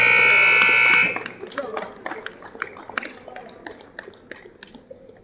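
Gym scoreboard buzzer sounding a steady electric tone, signalling the end of the wrestling period, and cutting off about a second in. Scattered knocks and faint voices follow.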